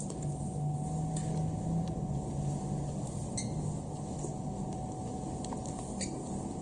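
Flat mop being pushed over a wet tiled floor, with a few light clicks and squeaks from the mop head and shoes, over a steady low hum.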